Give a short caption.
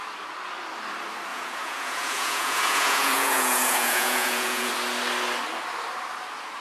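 Cars driven hard on a race circuit.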